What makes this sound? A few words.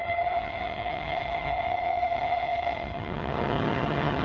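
steam locomotive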